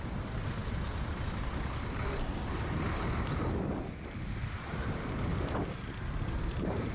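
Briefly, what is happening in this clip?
Wind rushing over the microphone of a camera on a moving bicycle: a steady low rumble.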